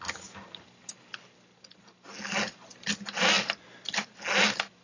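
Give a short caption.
Clicking and light metallic rattling as the wheel nut and wheel of a Tamiya Toyota Hilux RC model are twisted and worked loose by hand.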